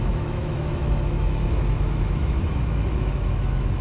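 Motorcycle engine running steadily at cruising speed, with a constant rush of wind and road noise.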